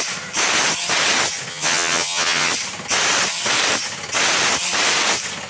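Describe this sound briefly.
Borewell drilling rig running.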